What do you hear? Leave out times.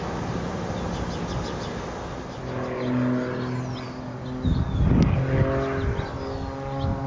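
Airplane engine sounding in the distance.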